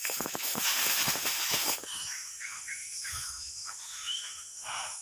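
Crackling and rustling of dry leaves and grass underfoot for about two seconds, then a steady, high insect drone with a few faint scattered sounds beneath it.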